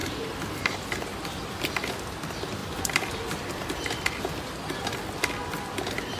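Rain falling steadily on wet concrete and puddles, with scattered louder drips tapping irregularly close by.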